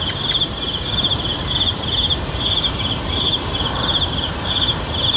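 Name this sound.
insects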